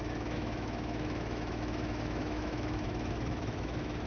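Heavy construction machinery running steadily, a constant engine drone with a steady hum running through it.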